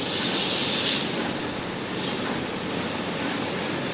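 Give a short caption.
Steady running noise of a toilet paper converting and packing line.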